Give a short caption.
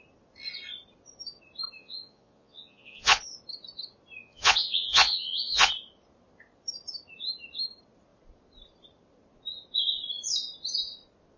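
Small birds chirping and tweeting throughout.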